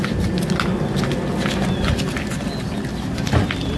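Footsteps of several people in flip-flops and bare feet walking on wet asphalt: scattered light slaps and clicks, one sharper click about a second in, over a low steady hum.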